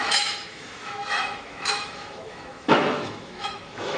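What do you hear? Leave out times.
Metal knocks and clanks from the steel bed and clamping gear of a band sawmill as a log is positioned on it: a series of separate sharp strikes with a short ringing.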